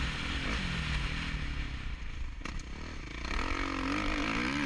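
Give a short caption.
Kawasaki KX450F single-cylinder four-stroke motocross engine heard from a helmet camera while riding, rpm rising and falling with the throttle.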